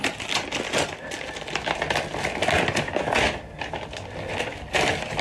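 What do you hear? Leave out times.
Paper envelope and letter being handled.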